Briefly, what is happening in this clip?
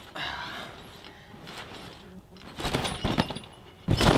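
A trampoline bed and its springs thumping and rattling under a jumper bouncing to build height.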